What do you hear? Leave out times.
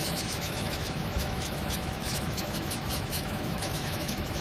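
Cotton pad rubbing pastel powder into drawing paper, a faint soft swishing of quick, repeated blending strokes.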